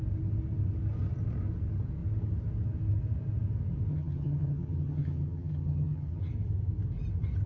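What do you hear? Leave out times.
Heavy diesel engine of a loader running steadily under load, heard from inside its cab, as its front-mounted snowblower throws snow.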